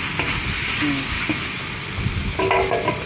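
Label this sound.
wok frying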